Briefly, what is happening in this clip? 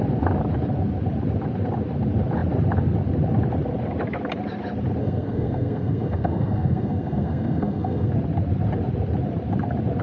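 Off-road vehicle engine running steadily while driving along a sandy forest track, with wind rushing over the microphone.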